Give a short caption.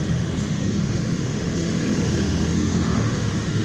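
Steady low rumble of outdoor background noise, vehicle-like, with no distinct events.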